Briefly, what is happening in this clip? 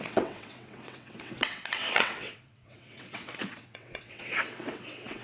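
Irregular rustling and soft knocks of a leather handbag being handled, shifted and tilted while an organizer insert is worked into it, with light clicks from its metal hardware.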